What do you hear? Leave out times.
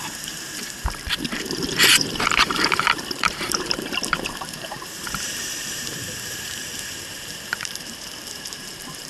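Scuba diver's exhaled regulator bubbles, heard through a GoPro's waterproof housing.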